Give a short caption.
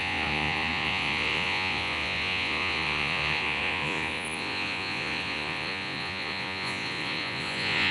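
Diesel engines of a tipper truck and a JCB backhoe loader running hard as the backhoe pushes the truck out of deep mud.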